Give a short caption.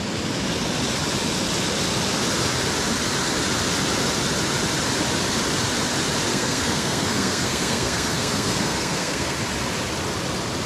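Steady rush of falling water from a mountain waterfall or cascade. Its tone and level shift abruptly a few times.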